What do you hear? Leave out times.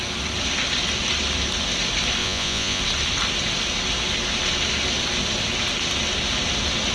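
Heavy rain pouring steadily on a screened pool enclosure and its flooding deck, with a low rumble underneath at times.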